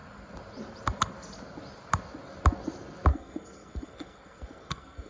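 A string of irregular sharp clicks and knocks, roughly one or two a second, over a faint steady hiss.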